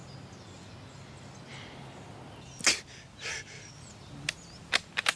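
A wounded man's two sharp, pained breaths about half a second apart, over a steady low background hum. Near the end comes a quick run of sharp clicks.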